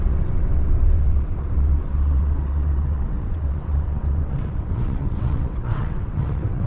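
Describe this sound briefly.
Street traffic.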